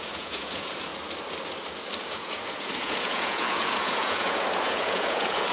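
LGB G-scale model train running along its track, the electric motor and wheels making a steady rattling run that grows louder about two and a half seconds in as the train passes close by.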